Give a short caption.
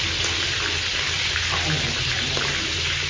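Whole frogs deep-frying in oil in a large wok, the oil sizzling steadily, with a low hum beneath.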